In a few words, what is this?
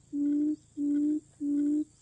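buttonquail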